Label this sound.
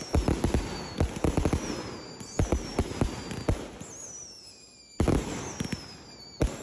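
fireworks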